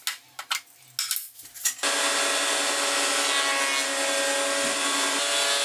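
A few light clicks and knocks, then, about two seconds in, an Einhell jointer-planer's motor and cutterhead start running with a loud, steady whine while a rough board is pushed across the jointer.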